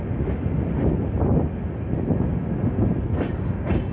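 Mandavi Express passenger coaches running along the track, a steady rumble of wheels on rails. Sharp wheel clicks come in two pairs about half a second apart, about a second in and again near the end.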